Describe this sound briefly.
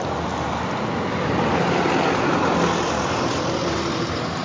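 A motor vehicle passing by.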